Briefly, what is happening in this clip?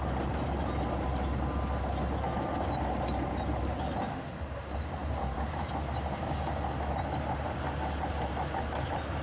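Shantui crawler bulldozer's diesel engine running under load, with the rapid clatter of its steel tracks as it pushes sand.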